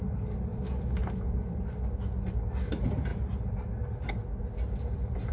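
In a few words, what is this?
phone handling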